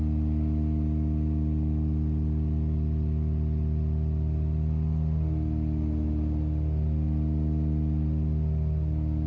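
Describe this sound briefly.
Small propeller plane's engines droning steadily in cruise, heard from inside the cabin, with a slow waver in the tone.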